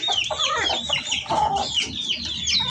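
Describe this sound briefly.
Chickens clucking and chirping.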